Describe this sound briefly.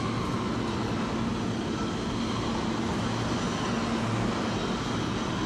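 R160 subway train pulling into an underground station and slowing along the platform, with a steady heavy rumble of steel wheels on rail.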